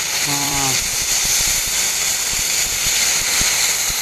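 Oxy-acetylene cutting torch hissing steadily as its flame cuts through a steel bar.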